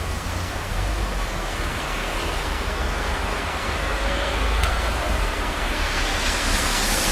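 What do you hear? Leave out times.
Car driving across a concrete parking deck: a steady low engine rumble under tyre and wind noise.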